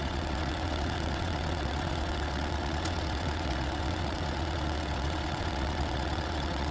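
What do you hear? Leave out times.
Massey Ferguson 35 tractor engine running steadily under load as it pulls a two-furrow mounted plough through the soil.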